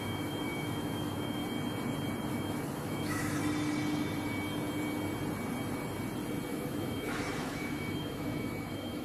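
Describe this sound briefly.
Steel bar induction heat treatment line running: a loud, steady industrial hum with several constant whining tones above it, and now and then a brief rush of hiss.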